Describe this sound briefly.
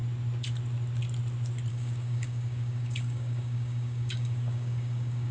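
Close-up mouth and chewing sounds of a person eating roast chicken and rice by hand.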